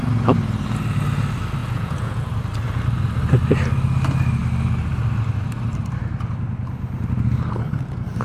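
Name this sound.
motorcycle engine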